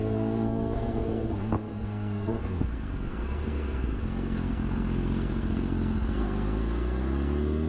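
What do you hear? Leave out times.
BMW S1000RR's inline-four engine heard from on board while riding.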